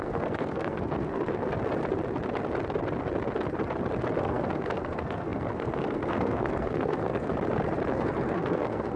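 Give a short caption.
Steady rush of wind and road noise from a car travelling at highway speed, with wind blowing on the microphone.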